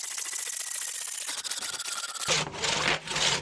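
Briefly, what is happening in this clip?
Vintage one-man crosscut saw cutting through a solid hardwood log by hand.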